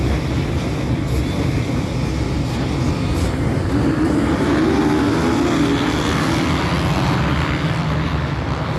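A pack of motocross dirt bikes running at high revs, many engines blending into one dense drone that swells louder around the middle.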